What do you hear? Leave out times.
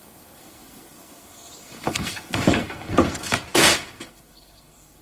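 A door being handled.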